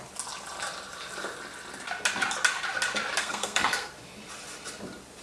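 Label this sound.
water tap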